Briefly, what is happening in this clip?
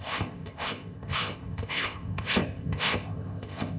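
Butcher's knife working on a cutting board while a large narrow-barred mackerel is cut up.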